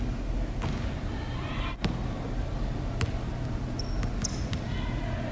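Basketball bouncing on a hardwood gym floor: a few sharp bounces about a second apart, the one about halfway through the loudest. A brief high squeak comes near the end.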